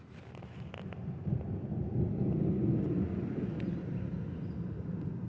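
A low rumble that swells to a peak about two and a half seconds in, then slowly fades, with a few light clicks near the start.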